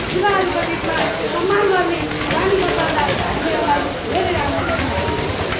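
A woman's voice speaking through a handheld microphone, over a steady hiss.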